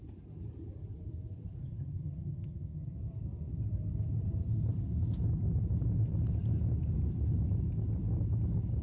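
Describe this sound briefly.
Cabin noise of a Boeing 777-300ER's two GE90 turbofans, heard through the fuselage: a steady low rumble while taxiing.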